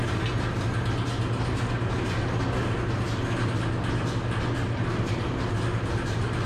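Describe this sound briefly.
Goat milking system's vacuum pump running with a steady low hum and hiss.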